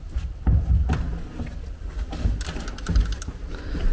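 Footsteps on a wooden floor: a few irregular soft knocks and clicks.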